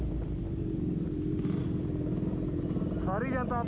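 Honda CBR650R's inline-four engine running steadily at low revs as the bike slows in town traffic. A man laughs and starts talking near the end.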